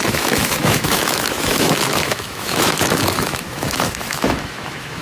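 Torn plastic bag of potting mix crinkling and rustling as it is handled and tipped, with the mix spilling out of it onto loose soil. Irregular crackles, with one sharper click about half a second in, getting quieter near the end.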